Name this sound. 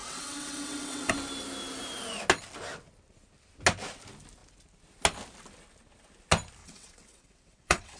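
pickaxe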